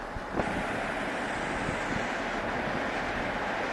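Tenryū Hamanako Railroad TH2100-series diesel railcar standing at the platform: a low rumble throughout, with a steady hiss that starts about half a second in and cuts off near the end.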